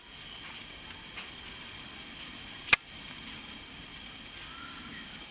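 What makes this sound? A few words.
outdoor ambience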